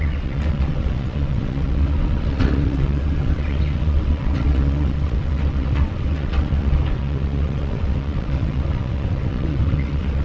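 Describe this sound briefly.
Auto chair, a rail-guided ride chair, running along its track, heard on board: a steady low rumble with scattered light clicks and knocks.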